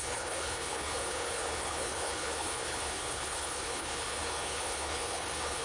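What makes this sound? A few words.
garden hose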